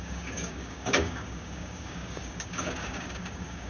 Sound effects > Other mechanisms, engines, machines
Soviet elevator moving and stopping. Recorded with my phone.